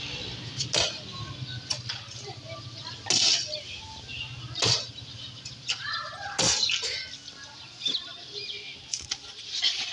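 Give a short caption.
Hand hoe striking hard, dry ground again and again while digging a planting hole.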